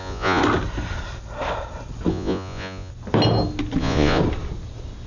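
Wood knocking and scraping as a 2x4 cart frame is shifted and turned on a plywood workbench, in several separate bumps, the loudest about three and a half seconds in, over a low steady hum.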